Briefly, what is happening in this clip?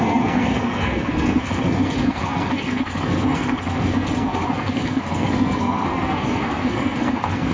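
WAP-7 electric locomotive's horn sounding as it approaches at about 130 km/h.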